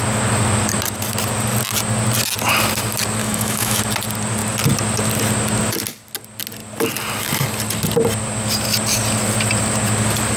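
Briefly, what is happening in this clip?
Metal wrench gripping and twisting the plastic tube of an aquarium magnet device, trying to force open its welded end: irregular sharp clicks, snaps and scrapes of metal on hard plastic.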